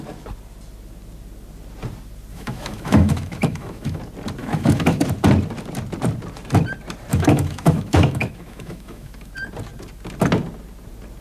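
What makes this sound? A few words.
knocks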